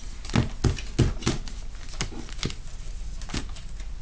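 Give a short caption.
Crinkling and rustling of a foil Pokémon booster-pack wrapper and cards being handled.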